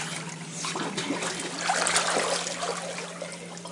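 Pool water splashing and lapping as a child swims, louder about two seconds in and dying down near the end, over a steady low hum.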